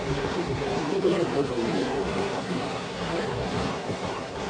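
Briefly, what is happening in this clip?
E233-1000 series electric commuter train accelerating away from the station, its cars running close past with steady wheel-on-rail noise and clickety-clack, and a motor tone that rises in pitch.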